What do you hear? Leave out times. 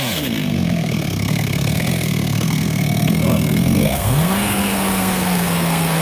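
GZ4350 two-stroke petrol chainsaw running under load as it cuts into the base of a large eucalyptus trunk. Its engine note dips and recovers several times as the chain bites.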